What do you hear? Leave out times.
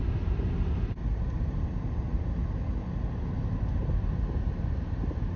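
Steady low rumble of jet aircraft engines.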